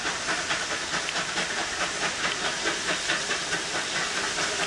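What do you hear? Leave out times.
Steam locomotives working at speed, a dense hissing roar.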